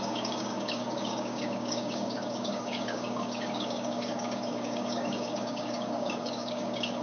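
Aquarium filter running: water trickling and dripping into the tank as a steady patter of small splashes, over a low steady hum.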